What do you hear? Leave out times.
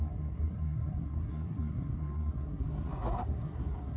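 An engine idling: a steady low rumble.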